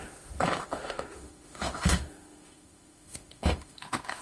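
Clear plastic audio cassette cases and cassettes being handled: a few faint, separate clicks and knocks of the hinged plastic lids and shells, the loudest about two seconds in.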